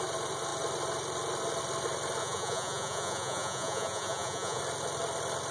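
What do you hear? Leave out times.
Nissan 300ZX twin turbo's V6 engine idling steadily. It is running for a coolant bubble test, and the owner suspects a leaking head gasket.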